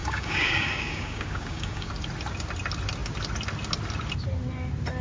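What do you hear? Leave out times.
Hot water poured from a metal kettle through a pour-over coffee cone, trickling and dripping into a cup.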